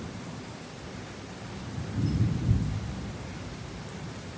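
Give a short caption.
Steady rain falling on a tiled porch and the street beyond, an even hiss.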